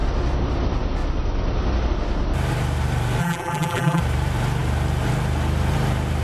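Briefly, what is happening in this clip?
Mud boat's surface-drive mud motor running at speed, its propeller throwing up a rushing, hissing wash of spray.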